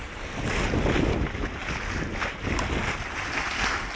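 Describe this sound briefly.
Wind buffeting the microphone over water rushing and splashing along the hull of a sailboat under sail.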